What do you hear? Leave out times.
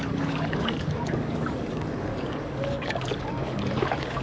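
Small waves lapping and trickling against the shoreline rocks, with scattered small splashes.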